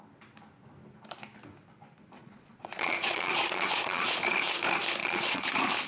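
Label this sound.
knife chopping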